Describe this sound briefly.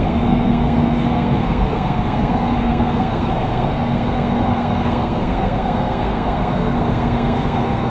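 Doha Metro train running, heard from inside the carriage: a steady rumble with a constant low hum.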